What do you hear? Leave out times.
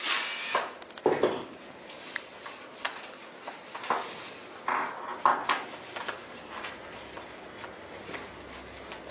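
Scattered clinks and knocks of small hard objects, likely metal, being handled.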